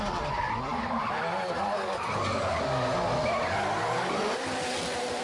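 Ford Fiesta rally car drifting, its engine revving up and down while the tyres squeal and skid.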